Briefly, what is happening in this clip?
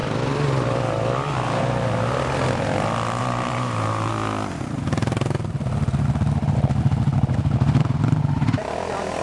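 Dirt bike engines revving up and down, the pitch rising and falling with the throttle.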